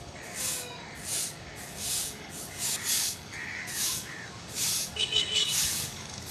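Short hand broom of dried stalks sweeping a concrete floor: a steady rhythm of brisk swishes, about one stroke every three-quarters of a second.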